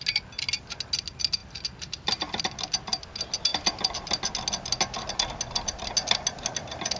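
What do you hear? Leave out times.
Rapid, irregular metallic clicking and rattling of a pipe wrench working on a Suburban RV water heater's pressure-relief valve, which is stuck tight and won't turn.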